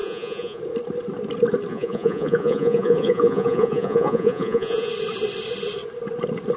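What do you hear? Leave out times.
Scuba diver breathing underwater.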